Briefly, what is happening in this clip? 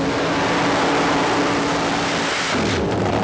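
Supercharged nitro-burning funny car V8 engines running loud in a series of cut-together clips.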